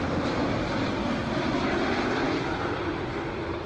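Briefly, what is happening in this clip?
Airbus A330 airliner on landing approach, its Rolls-Royce Trent 700 turbofans giving a steady jet rumble with a whine.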